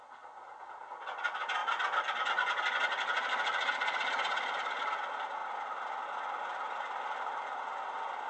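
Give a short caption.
Class 47 diesel engine sound from a Coastal DCC sound decoder, played through two tiny 20x20x7 mm megabass speakers in an OO-gauge Bachmann model.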